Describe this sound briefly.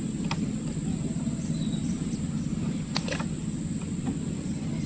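Steady high-pitched insect trill over a low even hum.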